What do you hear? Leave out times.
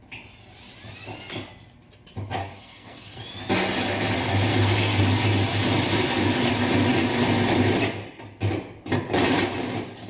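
Cordless drill driving a 4.5-inch hole saw through a sheet-metal fender, cutting steadily.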